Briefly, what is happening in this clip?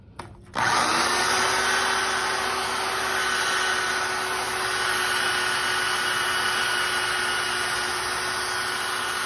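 Corded electric drill spinning a wire wheel against the rusty steel griddle top, brushing the rust off down to bare metal.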